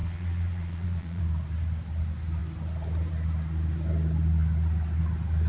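Insects shrilling with a steady high buzz that pulses evenly a few times a second, over a steady low hum.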